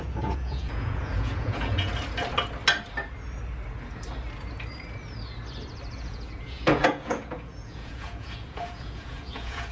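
Metal tools and engine parts clinking and knocking as they are handled, with a sharp knock about two and a half seconds in and a louder cluster of clanks about six and a half seconds in, over a steady low rumble.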